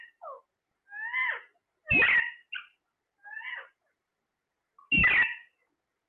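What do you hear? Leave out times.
Caged Alexandrine parakeets calling.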